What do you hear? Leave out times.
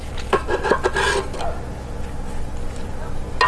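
Steel knife blade scraping and knocking against a cast-iron skillet, working under a cooked bacon-wrapped snake to loosen it from the pan.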